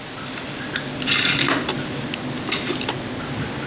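Light clicks and taps of small die-cast toy cars and their plastic packaging being handled, with a short rustle of packaging about one and a half seconds in.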